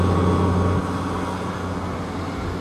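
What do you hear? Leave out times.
Gasoline-electric series-hybrid ElDorado National EZ Rider II transit bus running, heard in several separate takes that change abruptly: first a steady low hum with engine tones.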